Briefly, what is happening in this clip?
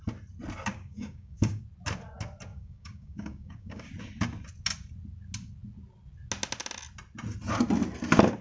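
A satellite dish receiver's casing being opened by hand with a screwdriver: a run of sharp clicks, taps and small scrapes from screws and plastic and metal parts.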